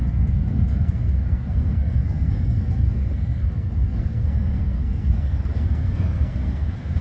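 Wind buffeting the microphone outdoors: a steady low rumble that rises and falls in gusts.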